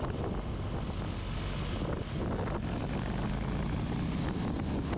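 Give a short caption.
Adventure motorcycle's engine running under way, its revs rising and falling through the bends.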